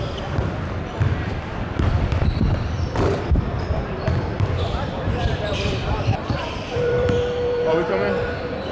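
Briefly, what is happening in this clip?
Indoor basketball gym sound: a basketball bouncing on the hardwood court, with echoing background voices.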